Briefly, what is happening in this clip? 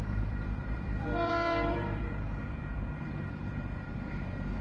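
Two diesel-electric locomotives, DC 4726 and DF 7023, approaching with a low engine rumble that grows steadily louder.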